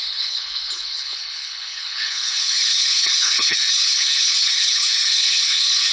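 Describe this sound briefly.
Recorded steam hiss of a GWR 28xx class 2-8-0 steam locomotive, played by a model's Zimo MX648R sound decoder through a small 28 mm speaker in the tender.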